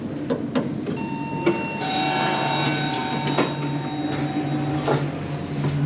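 Elevator car doors sliding shut with a whine and a few clicks. A low steady hum then sets in and strengthens as the telescopic hydraulic elevator starts its run.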